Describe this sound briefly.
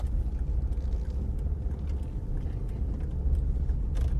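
Steady road and engine rumble inside a moving car's cabin.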